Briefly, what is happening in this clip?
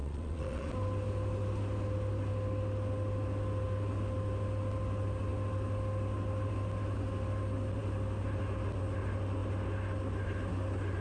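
Diesel engine of a BB 67400 locomotive running under power, heard from inside the cab.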